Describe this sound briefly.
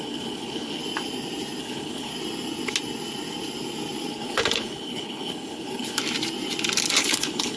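Plastic bag of shredded mozzarella crinkling as it is handled, in three bursts of rustling, over a steady low background rumble.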